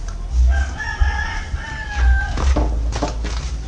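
A rooster crowing once, a single drawn-out call of about two seconds, followed by a few short knocks.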